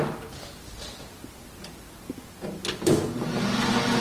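Food dehydrator switched on with a sharp click about three seconds in, its fan then running with a steady hum. A faint clunk at the start, from the trays being loaded, comes before it.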